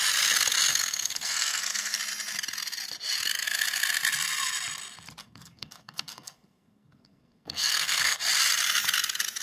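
Toy remote-control car's small electric motor and plastic gearbox whirring as the wheels spin freely in the air, in two runs: one of about five seconds ending in a few clicks, then a short one of about two seconds near the end. It is the test run of the car on its new mobile-phone battery.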